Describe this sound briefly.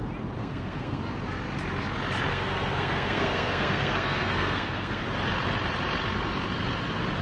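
Street traffic on a busy town road.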